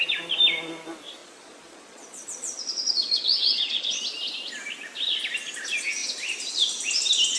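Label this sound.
bird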